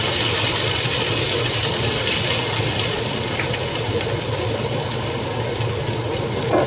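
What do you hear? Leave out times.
Julienned potatoes and onions sizzling in oil in a nonstick frying pan: a steady hiss that slowly fades.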